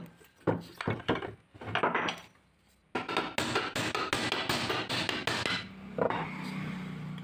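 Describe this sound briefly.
Ball-peen hammer tapping a new ball bearing into the housing of an electric hand planer.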